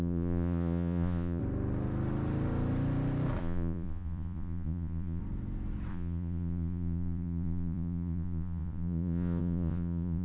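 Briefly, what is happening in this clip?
The Dodge Charger Daytona 392's 6.4-litre HEMI V8 is accelerating hard, heard from inside the cabin.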